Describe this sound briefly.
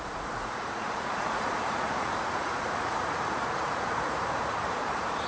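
Steady outdoor background hiss with sharp clicks.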